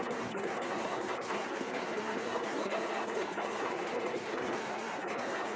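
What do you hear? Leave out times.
New York City subway train running steadily through an underground station, a continuous loud noise with faint clicks from the wheels on the rails.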